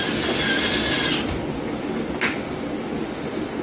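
Electric salt grinder whirring as it grinds salt, stopping about one and a half seconds in. Two sharp knocks follow, the second near the end.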